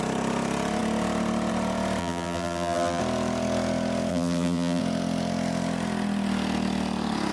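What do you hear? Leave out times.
Honda BF 2.3 small four-stroke outboard motor running under way. Its note rises and falls with the throttle and jumps abruptly in level and pitch a few times.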